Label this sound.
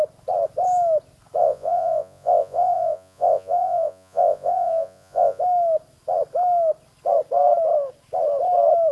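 dove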